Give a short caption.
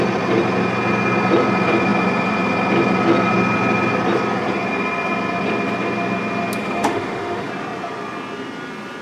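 South Bend G-26T engine lathe running under power with a steady hum of several tones.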